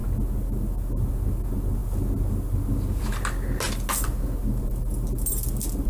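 Light clicks and rustles of small objects being handled, a few faint ones near the middle, over a steady low electrical hum.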